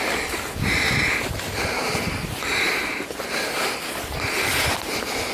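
Rhythmic breaths close to the microphone, about one a second, over irregular low rumbling noise.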